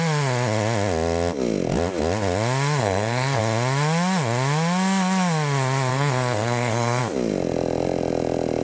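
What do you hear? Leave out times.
Portable sawmill's small engine running hard as it saws wood, its pitch wavering up and down under the load and dipping sharply a few times.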